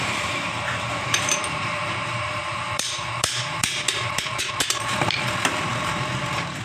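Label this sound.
metal parts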